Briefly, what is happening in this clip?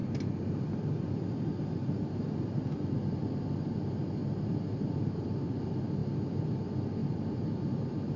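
Turboprop airliner's engine and propeller drone heard from inside the cabin in flight.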